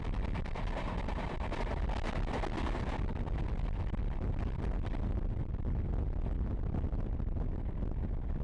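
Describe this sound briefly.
Wind buffeting the microphone over the loud, steady rumble of a moving passenger train, recorded from an open coach doorway.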